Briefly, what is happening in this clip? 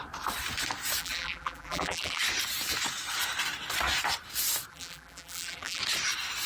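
Pages of an open-spine paper planner being turned and smoothed flat by hand: a few short paper rustles and scrapes with quiet gaps between.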